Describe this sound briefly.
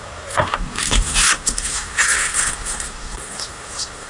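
Custard-making sounds at a counter: an egg cracked and separated over glass bowls, two spells of fast, busy stirring against a bowl, and custard poured through a sieve into a plastic measuring jug, with scattered clinks and taps of utensils and a few sharp clicks.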